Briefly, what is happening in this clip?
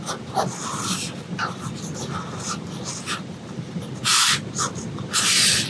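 Sakura Pigma Micron fine-liner pen nib scratching across paper in short drawing strokes.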